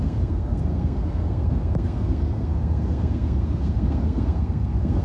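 Wind rumbling on the microphone, and about two seconds in a single sharp thump: a foot punting an American football.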